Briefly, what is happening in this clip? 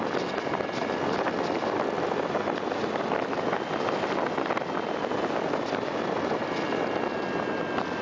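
Onboard sound of a Parkzone T-28 RC plane in flight: heavy wind rush over the camera microphone with the whine of its brushless electric motor (Hobbyking MTN on 4S), the whine gliding up and down with throttle.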